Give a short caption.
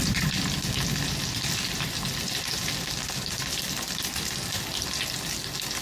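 A piece of marinated rohu fish sizzling and crackling in hot oil in a steel kadai, frying on low gas.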